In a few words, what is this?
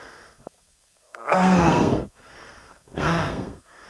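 breathing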